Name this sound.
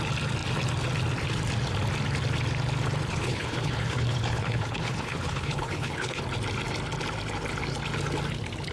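pouring water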